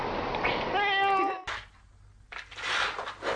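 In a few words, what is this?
cat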